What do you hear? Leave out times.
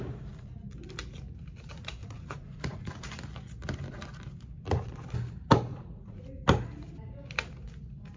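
Paper banknotes handled on a tabletop: rustling and flicking of bills with several sharp thumps as stacks are set or tapped down.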